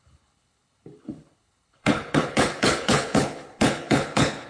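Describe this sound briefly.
Hammer blows on a scrap wooden block held against crown molding, knocking the loose molding tight where it doesn't fit.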